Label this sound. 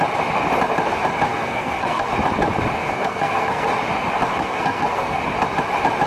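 train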